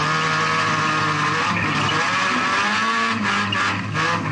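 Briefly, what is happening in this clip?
VW Polo 16V's 1.4-litre four-cylinder engine at racing revs, heard from inside the stripped cabin, the revs repeatedly climbing and falling as the driver lifts and gets back on the throttle.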